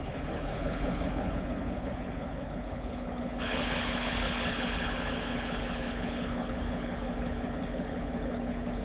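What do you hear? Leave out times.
EMD GP7 diesel-electric locomotive with its 16-cylinder two-stroke EMD 567 engine, running as it hauls a passenger train slowly toward the listener, growing gradually louder.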